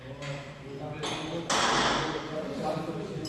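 A single sharp metal clang about one and a half seconds in, its ring dying away slowly in the large workshop hall, with faint voices underneath.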